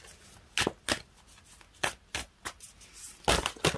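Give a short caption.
A Starseed Oracle card deck being shuffled by hand: a string of separate crisp card snaps and slaps.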